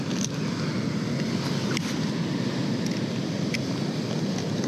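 Steady wash of ocean surf, with wind on the microphone and a few faint ticks on top.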